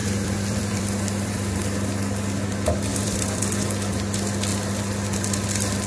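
Moong dal dosa batter sizzling in oil on a hot pan, a steady fine crackle, over a steady low hum.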